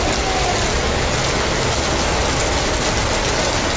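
Heavy monsoon rain pouring steadily onto a paved street and forecourt, an even hiss of big drops splashing on wet concrete and asphalt.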